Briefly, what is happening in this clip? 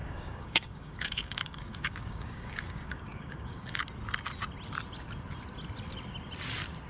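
Hard objects clinking.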